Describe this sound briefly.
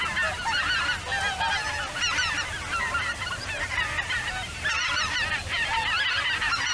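A flock of greater white-fronted geese calling continually in flight.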